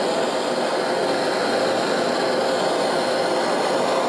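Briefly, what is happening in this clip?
Handheld gas torch burning steadily as its flame is played along the spine and tang of a hardened 1084 steel blade set in wet sand. This is the soft back draw: it softens the spine and tang while the wet sand keeps the heat off the hardened edge.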